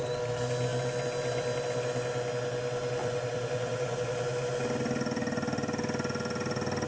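Mini mill running with a fly cutter spinning, a steady motor whine. About four and a half seconds in, a fast rhythmic chatter joins as the fly cutter starts its facing cut across the aluminium block.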